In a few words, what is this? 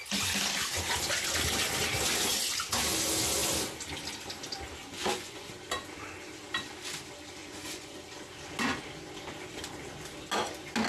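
water tap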